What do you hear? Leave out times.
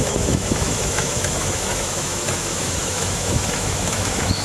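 Slow-moving car heard from inside the cabin: a steady low engine and tyre hum.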